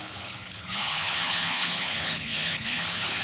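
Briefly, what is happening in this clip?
Modified tuff truck's engine revving up and dropping back again and again as it runs the dirt course, under a steady rushing noise.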